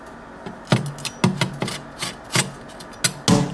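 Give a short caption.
Catfish pieces handled in a stainless-steel kitchen sink: scattered knocks and clunks of a bowl and knife against the sink and a wooden cutting board.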